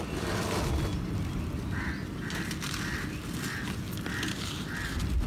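Dry, gritty clods of packed soil crunching and crumbling as bare hands squeeze and break them, with soft thumps near the end as pieces drop. A bird calls about six times in a row partway through.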